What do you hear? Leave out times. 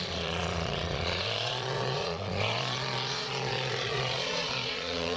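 Toyota off-road pickup's engine revving hard under load as it climbs a steep dirt hill.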